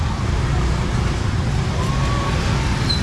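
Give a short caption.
Steady low rumble of road traffic and market bustle, with no clear single event standing out.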